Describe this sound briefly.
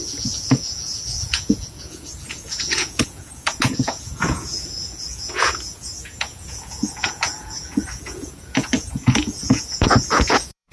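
Irregular clicks and knocks of an aluminium telescopic pole cutter being handled and fitted together, over a steady high buzz of insects.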